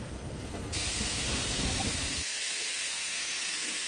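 Class 01 steam locomotive 01 202 venting steam with a loud, steady hiss that starts abruptly about a second in. Before it comes a low rumble of a train on open track.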